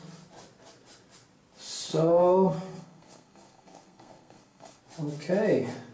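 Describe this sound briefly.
Soft, repeated scratching of a paintbrush stroking oil paint onto canvas.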